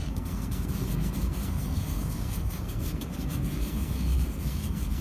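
Scratchy rubbing strokes on drawing paper as coloured-pencil layers are blended, over a low rumble.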